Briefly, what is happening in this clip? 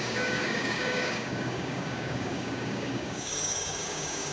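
Military aircraft turbine engines from a fly-past, helicopters and fixed-wing planes, running steadily with a thin high whine over a low hum.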